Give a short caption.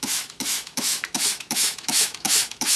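Hand spray bottle misting a frog terrarium.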